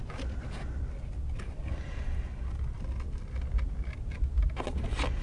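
Small paper snips cutting around a stamped image on paper: faint, scattered snips, with a few louder, sharper ones near the end.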